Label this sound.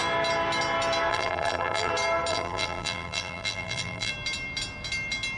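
train horn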